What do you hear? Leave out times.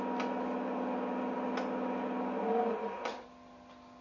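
ESU sound decoder in an OO-gauge Class 92 electric locomotive model playing the standing locomotive's simulated electrical equipment.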